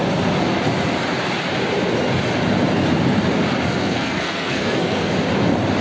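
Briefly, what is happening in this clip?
Snack-processing line running: mesh-belt and vibrating conveyors and other food-packing machinery making a loud, steady mechanical noise with no change.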